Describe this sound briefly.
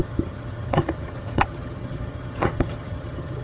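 A steady low hum with about eight sharp clicks at irregular intervals, a few close together.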